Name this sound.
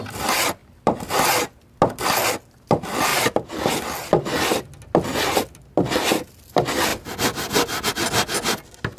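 hand tool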